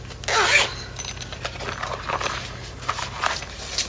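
Small toothbrush carrying case being opened and handled: a short scraping rustle about half a second in, then light clicks and rustles as the booklet is taken out.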